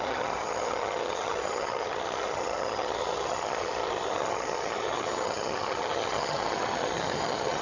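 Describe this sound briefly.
Buzzing and humming of a T gauge PCB linear motor track, its coil sets stepping magnet-bottomed plastic model trains along with a loose rattling.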